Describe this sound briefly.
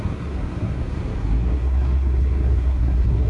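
A car driving, its road and engine noise a steady low rumble.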